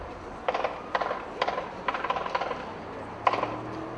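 Short clattering knocks and rattles, irregular, about one or two a second: percussion and field equipment being handled and set up.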